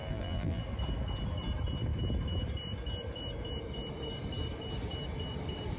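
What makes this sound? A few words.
level crossing bell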